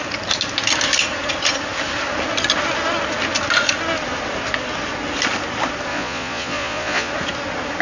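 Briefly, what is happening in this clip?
Steady buzzing of insects, with scattered short sharp clicks and scrapes of a knife shaving and splitting a thin bamboo strip.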